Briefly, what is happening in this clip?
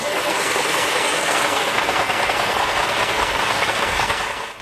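Caterpillar diesel engine of a Kenworth W900 semi truck running at a steady idle, left running after a fuel filter change to clear air from the fuel system.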